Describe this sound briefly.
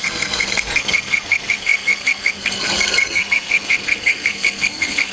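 A milling machine's slitting saw cutting a slot through a cast-iron mandrel.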